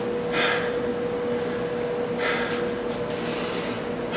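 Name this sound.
breathing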